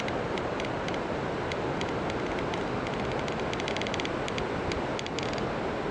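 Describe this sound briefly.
Steady rushing of a mountain stream.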